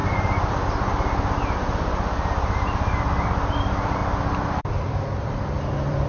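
Small birds chirping now and then over a steady low outdoor rumble. About four and a half seconds in, the sound cuts out for an instant, and after that only the low rumble is left.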